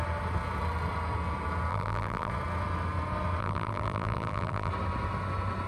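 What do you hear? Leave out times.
Tractor engine running steadily under load while driving a 46VX300 rotary spader through very wet, heavy clay soil, a low drone with a steady whine over it. It grows slightly fainter as the rig moves off.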